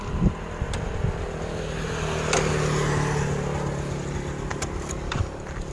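A road vehicle passing on the highway, its engine and tyre noise swelling about halfway through and then fading, with a few faint clicks.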